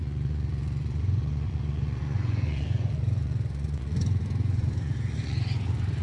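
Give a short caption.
Small ride car's engine running with a steady low drone as the car travels along its track.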